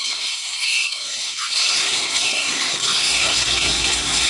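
Tubewell pump being spun by hand through a bicycle-wheel belt drive: a steady rubbing whir that grows louder about two seconds in, with a deep hum joining about a second later as the wheel speeds up.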